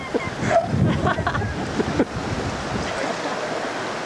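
Steady rushing of a fast river's current. Indistinct voices and a few knocks are heard over it for about the first two seconds.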